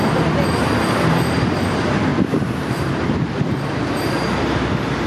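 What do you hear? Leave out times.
Steady rushing noise of riding a bicycle on a city street: wind on the microphone with a low rumble, and tyres rolling on asphalt.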